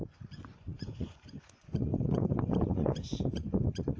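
Dense crackling rattle of a mass of scorpions being tipped from a sack into a plastic barrel, getting loud about halfway through. Short high chirps repeat above it several times a second.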